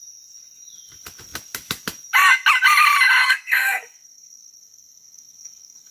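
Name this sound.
rooster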